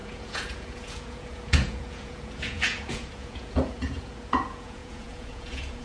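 A kitchen knife cutting through watermelon and knocking on a wooden chopping board, with pieces set down on a plate: a few scattered knocks and clicks, the loudest about one and a half seconds in.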